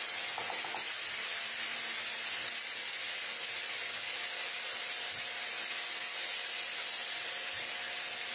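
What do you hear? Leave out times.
Marinated chicken pieces sizzling steadily as they fry in oil in a nonstick pan, over a steady low hum.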